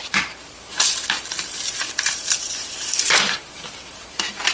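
A plastic disc being peeled off the double-sided tape that holds it to a push light's plastic housing: a sharp click, then a couple of seconds of tearing and crackling, a loud snap about three seconds in, and two light plastic clicks near the end.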